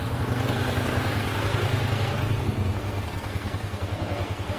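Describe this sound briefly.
ATV and side-by-side engines running as the machines drive through shallow water and mud.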